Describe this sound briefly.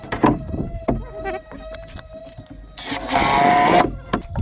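Cordless drill-driver driving screws into timber framing in two short bursts.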